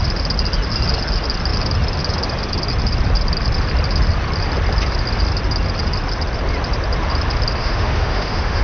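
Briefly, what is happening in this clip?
Steady outdoor noise: wind rumbling on the microphone over the wash of the sea, with a continuous high-pitched whine running throughout.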